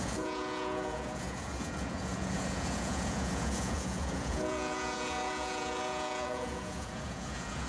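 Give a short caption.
Union Pacific diesel freight locomotives passing close by. The multi-chime air horn sounds a series of short and long blasts over the steady rumble of the engines and wheels on the rails.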